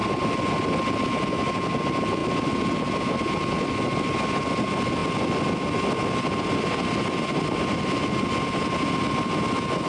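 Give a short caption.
Ultralight aircraft's engine and propeller running steadily in flight, heard from inside the cockpit.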